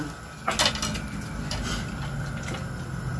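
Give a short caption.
People eating grilled bullfrog by hand at a table: scattered light clicks and taps of plates and bamboo skewers.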